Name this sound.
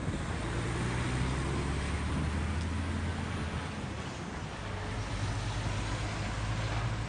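vehicle engine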